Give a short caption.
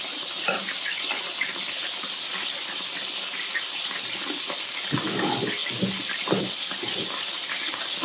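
Sliced duck sizzling steadily in a frying pan, with a few light clicks of spoon and chopsticks against bowls.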